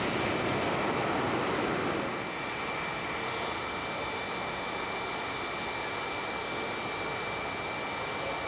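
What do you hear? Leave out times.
Aircraft engines running in a steady rush of noise with a thin high whine held throughout.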